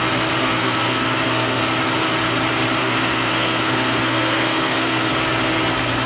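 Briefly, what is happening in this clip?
Metal lathe running steadily, turning a ground and polished steel shaft while a carbide-insert tool takes a light ten-thousandths pass.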